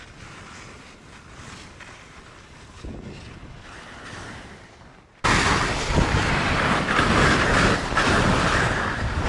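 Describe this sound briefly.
Rushing noise of skiing downhill through snow, skis hissing and scraping with wind on the microphone.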